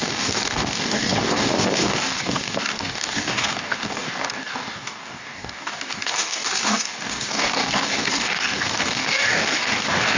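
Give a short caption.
Mountain bike riding over a forest dirt trail: tyres rolling on dirt and roots with steady noise, and the bike rattling and knocking over bumps.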